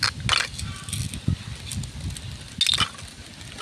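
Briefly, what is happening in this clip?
Plastic toy fruit and vegetable pieces clicking and clacking as they are handled, pulled apart and dropped, with short raspy scrapes now and then, over a low steady rumble.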